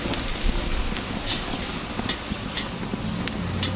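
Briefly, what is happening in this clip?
Freshly seared T-bone steak sizzling and crackling, just lifted off a charcoal kettle grill with metal tongs and spatula.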